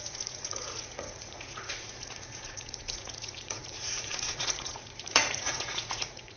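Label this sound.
spoon stirring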